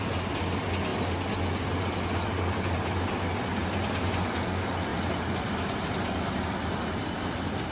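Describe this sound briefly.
SANT combine harvester running while it cuts standing wheat. A steady engine drone with a strong low hum lies under a broad rushing noise from the header and threshing works.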